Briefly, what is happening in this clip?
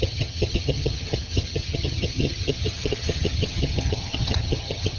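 Emoji Fountain firework burning out.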